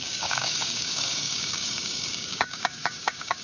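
Chopped onions sizzling as they fry in hot oil in a camping cook pot. Near the end there is a quick run of about six light taps.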